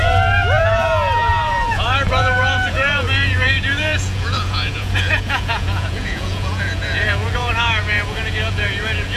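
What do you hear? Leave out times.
Single-engine high-wing propeller plane's piston engine running.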